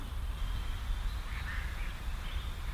草楠濕地, 南投縣埔里鎮桃米里 - Bird calls
Bird sounds, Morning in the wetlands